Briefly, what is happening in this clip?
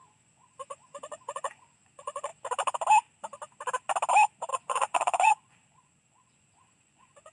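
White-breasted waterhen calls played back through a radio as a lure.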